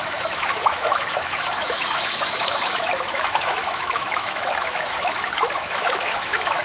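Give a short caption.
Steady rushing of a flowing stream, with a few short, faint bird chirps over it now and then.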